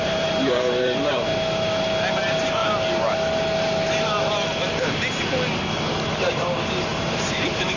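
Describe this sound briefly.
Steady drone of a Greyhound coach on the move, heard from inside the passenger cabin.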